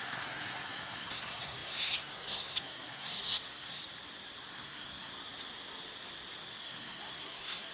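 Baby long-tailed macaque giving a run of short, shrill squeaks, mostly in the first half with a few more near the end.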